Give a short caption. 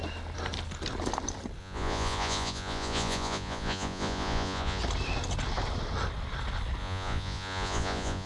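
Downhill mountain bike (Cube Two15) racing down a rough, dry dirt track: continuous rattling and knocking of the chain, suspension and frame over roots and stones, with tyre noise on loose ground.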